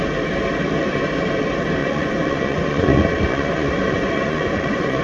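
Steady background hum and hiss, with a brief low thump about three seconds in.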